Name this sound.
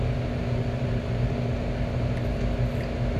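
machine hum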